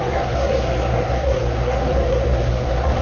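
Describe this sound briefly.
Steady machine hum of several held tones, like commercial kitchen equipment running, with soft scraping of a knife blade being stroked across a wet whetstone beneath it.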